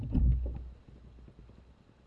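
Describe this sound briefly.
Shallow, rocky river water running past a canoe, with repeated knocks and scrapes of a canoe pole against the stony bottom and the hull.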